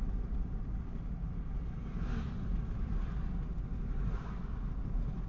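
Steady low road and engine noise of a moving car, heard from inside the cabin, with two faint swells of higher hiss partway through.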